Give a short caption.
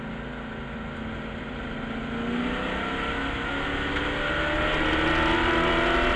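Race truck's engine heard from inside the cockpit, running steadily at low speed.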